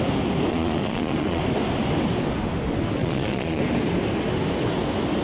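Steady rushing wash of sea waves at the shoreline, with wind on the microphone.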